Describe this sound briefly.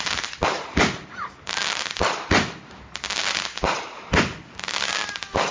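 A consumer multi-shot aerial firework cake firing its finale.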